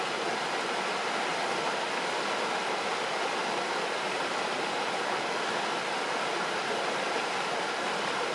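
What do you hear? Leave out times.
Shallow rocky stream running and splashing over boulders in small cascades: a steady, even rush of water with no change in level.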